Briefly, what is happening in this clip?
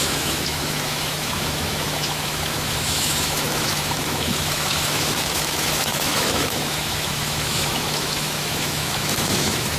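Rain falling on the branches and leaves close by: an even hiss with scattered sharper drop ticks, over a steady low hum.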